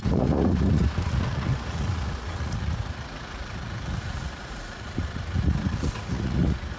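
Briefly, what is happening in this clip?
Diesel engine of a Branson 5220C compact tractor running while its front loader lifts a tractor tire, with uneven louder surges in the engine sound.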